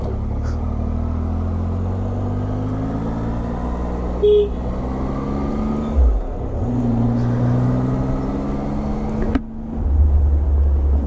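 Motorcycle engine running under way at low city speed, its note rising and falling as the rider accelerates and shifts, with road and wind noise underneath. Near the end the sound jumps abruptly to a different stretch of riding.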